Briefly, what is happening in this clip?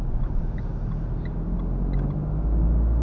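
Renault Clio IV's 1.5 dCi four-cylinder turbodiesel and tyre and road noise heard from inside the cabin while driving, a steady low drone. Its pitch and level shift a few times.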